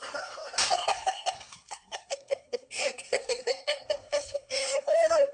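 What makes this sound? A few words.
laughter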